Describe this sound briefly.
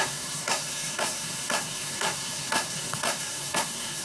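Water dripping from a leaking kitchen tap.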